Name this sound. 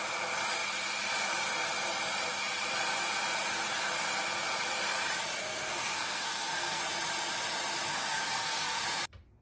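hair dryer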